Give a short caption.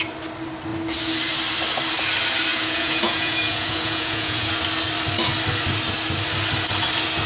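Light clicks and knocks of metal pipe fittings being handled under a stainless-steel sink, over a steady hum.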